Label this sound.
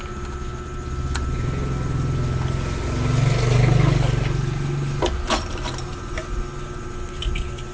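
rumble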